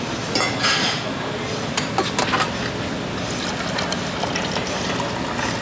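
Dishes and utensils clinking in short sharp knocks over a steady background din of a busy restaurant.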